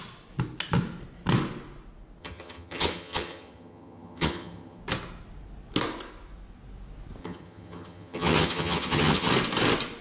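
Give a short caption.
TIM-Unitas stepped-drum mechanical calculator being hand-cranked for a multiplication by repeated addition.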